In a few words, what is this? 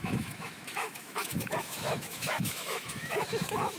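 dog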